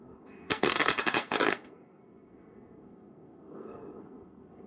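Wire-feed welder laying a tack weld on a thin-gauge steel bracket: a loud, fast arc crackle starts about a second in and lasts about a second before cutting off.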